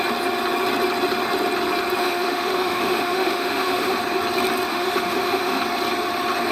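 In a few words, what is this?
lathe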